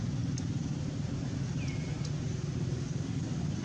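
Steady low rumble of outdoor background noise, with a few faint high chirps and one short, thin squeak falling in pitch about two seconds in.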